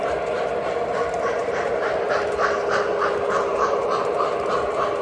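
Several Lionel O-gauge model trains running on a layout: a steady hum of motors and wheels on the rails, with a rhythmic pulsing at about five beats a second through the middle.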